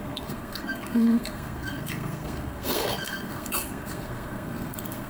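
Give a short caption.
Eating by hand at a table: fingers working rice on a plate with small clicks and light taps of the dishes, and chewing.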